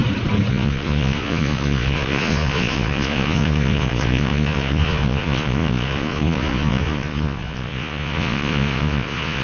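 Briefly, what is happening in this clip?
Strong wind gusting over an open beach and buffeting the microphone: an uneven rumble that rises and falls with the gusts, over a steady hiss.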